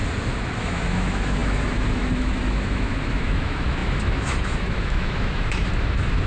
Walking in the small streets, Traffic Sound, Binaural recordings, Zoom H4n+ Soundman OKM II